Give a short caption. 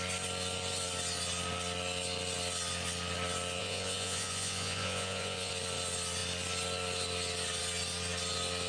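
Backpack brush cutter running steadily, with only slight wavers in pitch, as its cutting head swings through tall grass.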